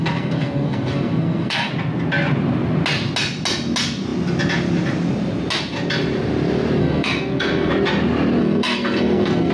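Hammer striking metal: about a dozen sharp, irregular blows, some ringing briefly, over a steady low hum.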